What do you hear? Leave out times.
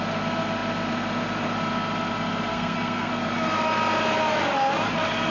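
Kubota L3301 HST tractor's three-cylinder diesel engine running under load with a steady whine as it strains to drag a heavy log through mud.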